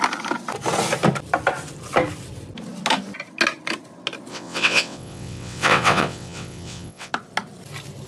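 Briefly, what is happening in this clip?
Irregular clicks, knocks and clinks of packaged food, bottles and clear plastic fridge bins being set down and slid into place in a refrigerator.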